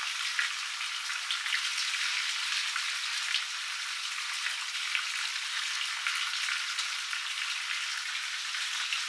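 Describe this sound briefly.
Steady rain pattering and hissing.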